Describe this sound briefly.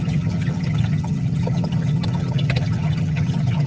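Water running steadily into a reef aquarium's sump, an even trickling and pouring with a steady low hum under it.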